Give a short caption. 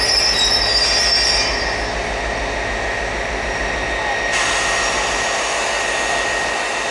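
Class 57 diesel locomotive's EMD two-stroke engine running with a steady, fast low throb.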